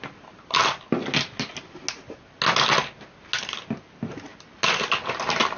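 A run of short rustling and clicking bursts, four or five over a few seconds, from small cosmetic items and their packaging being handled.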